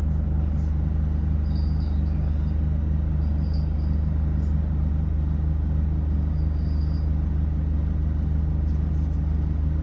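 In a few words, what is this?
bus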